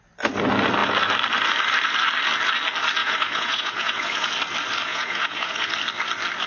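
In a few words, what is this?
blender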